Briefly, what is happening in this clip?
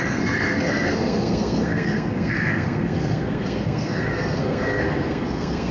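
Crows cawing over and over, in quick runs of short calls.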